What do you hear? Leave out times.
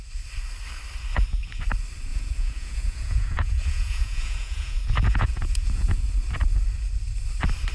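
Wind buffeting a GoPro's microphone during a downhill snowboard run: a steady low rumble that swells and eases, over the hiss of the board sliding and scraping across the snow, with scattered short knocks and clicks.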